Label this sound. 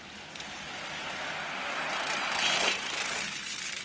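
go-kart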